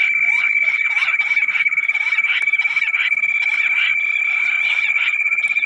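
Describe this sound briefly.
Jungle bush quail call played through a small speaker as a lure.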